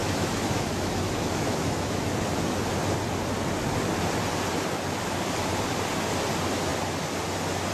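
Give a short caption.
Ocean surf breaking on rocks and sand, a loud, steady rushing wash that swells gently now and then.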